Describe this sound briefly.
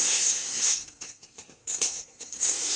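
Christmas wrapping paper being ripped off a large gift box.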